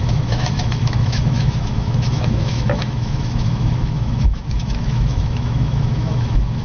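Duct tape being pulled, stuck down and handled on a cardboard headset frame, with short crackles and taps, over a steady low hum.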